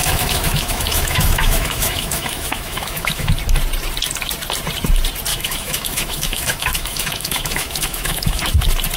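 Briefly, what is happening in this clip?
Cats licking and chewing long treat strips: a faint, irregular run of small wet clicks and smacks.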